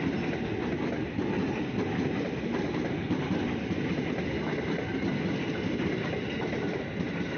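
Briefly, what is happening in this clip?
A steady two-note alternating tone.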